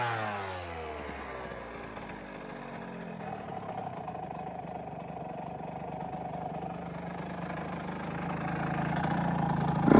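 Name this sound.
motorcycle engine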